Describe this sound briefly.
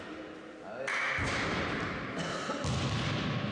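Basketball game sounds: the ball bouncing on the court with repeated thuds throughout, mixed with players' voices calling out.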